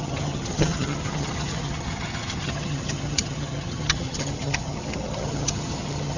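Chevrolet Blazer plow truck's engine running steadily, heard from inside the cab as a low rumble, with a few sharp clicks scattered through it.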